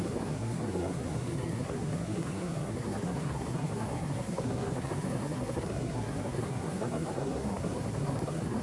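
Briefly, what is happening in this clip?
Badland F3 ultralight's engine and propeller running steadily on the ground, with wind buffeting the microphone.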